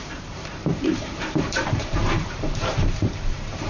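Irregular soft footfalls of a greyhound and a person moving across a shag-carpeted floor, starting about a second in, with a few sharp clicks or taps among them and one stronger click at the very end.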